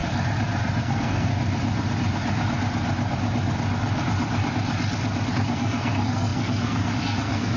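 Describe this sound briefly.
Diesel freight locomotives running with a steady, loud low drone.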